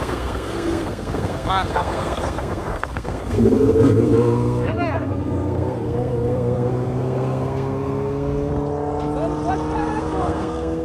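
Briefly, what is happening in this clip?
Motorcycle engines running on the move, with wind and road noise on the microphone.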